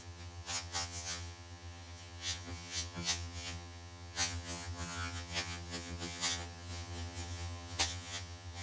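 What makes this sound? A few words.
glue brush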